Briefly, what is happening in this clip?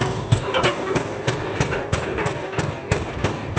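Fairbanks 346 engine running an oil-well pumping unit.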